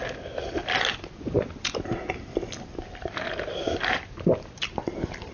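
A person drinking from a paper cup, close-miked: a string of gulps and wet mouth clicks at irregular intervals.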